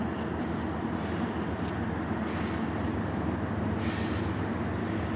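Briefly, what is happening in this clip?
Diesel locomotives of a BNSF freight train: a steady low engine drone that grows slowly louder as the train draws nearer.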